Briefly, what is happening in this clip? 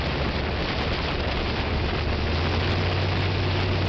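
Fuel-injected V8 of a street-legal sprint car running on the road at a steady cruise, its low engine note stepping up and down slightly a few times with the throttle. Heavy wind noise buffets the roll-cage-mounted camera.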